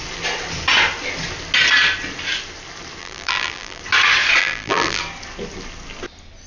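Metal spatula scraping and knocking against a metal kadai as it stirs a thick fish curry, several separate strokes, over a faint sizzle from the pan just taken off the flame. The sound cuts off abruptly near the end.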